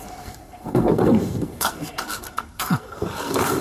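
Fragment screen being taken out of a fish egg sorter's top hopper: a few sharp knocks and scraping as the parts are handled, the loudest knock about a second in.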